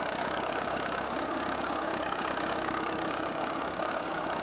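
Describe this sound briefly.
International Harvester TD-40 crawler's four-cylinder diesel engine running steadily under load while pulling a plow, with a constant clatter of machinery mixed in.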